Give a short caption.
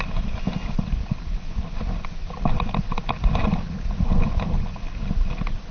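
Muffled rumble and handling noise from a fly rod and reel as a trout is played, with a few sharp clicks and knocks.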